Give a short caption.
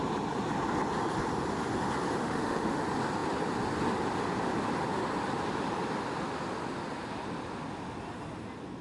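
Pacific surf breaking and washing up the beach: a steady rush of waves that swells and eases in slow surges.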